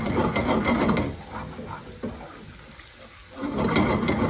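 Long-handled spoon stirring and scraping a thick curry base around an aluminium pan over the heat, in two bouts: one at the start lasting about a second, and another near the end. Between them the base sizzles quietly in the pan.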